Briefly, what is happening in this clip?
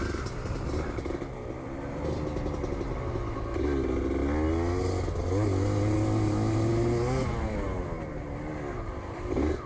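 Small motorcycle engine revving up and down on a dirt trail ride, its pitch rising and falling again and again with the throttle.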